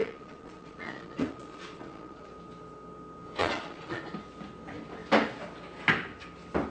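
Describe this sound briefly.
Black lid of a white plastic fermenting bucket being pressed and worked by hand: a few light knocks.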